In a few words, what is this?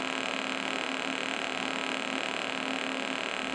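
TIG welder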